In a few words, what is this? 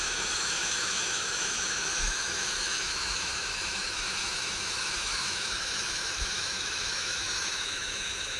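bale wrapper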